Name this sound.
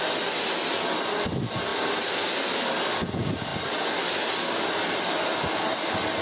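hair dryer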